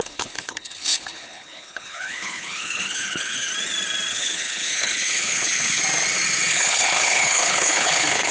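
Traxxas Summit RC truck's electric motor and geared drivetrain whining as it tows a 90-pound load. The whine rises in pitch over about a second, then holds steady and grows louder before cutting off just before the end, with a few clicks near the start.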